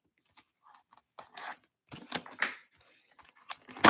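A sealed cardboard trading-card box being slit along its glued sides and pried open: short scraping and tearing bursts, thickest around the middle, with a sharper crack as the flap pops free at the end.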